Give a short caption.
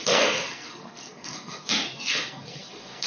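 Packaging of a YouTube Silver Play Button being opened and its black case pulled out.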